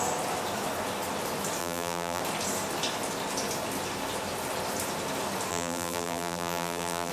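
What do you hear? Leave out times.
Rain water running and splashing down a cup-style rain chain in a summer shower, with steady rain falling and scattered drips ticking.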